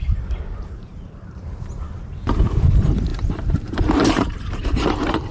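Hands handling a plastic bucket and its snap lid on grass: irregular scrapes, knocks and rustling that start about two seconds in, after a quieter stretch.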